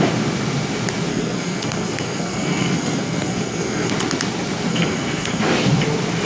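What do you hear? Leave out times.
Scattered light clicks and taps of a pen and hand on a paper notebook over a faint steady hiss.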